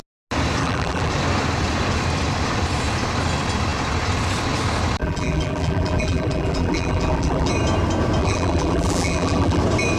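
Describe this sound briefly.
Diesel-hauled freight train passing close by: a steady heavy rumble of locomotives and rolling freight cars, with short high-pitched squeals from the wheels recurring over and over. The sound is broken by two brief gaps.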